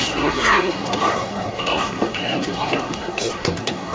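Overlapping chatter of a crowd of children and adults, with high child voices among them and no clear words, plus a few sharp clicks near the end.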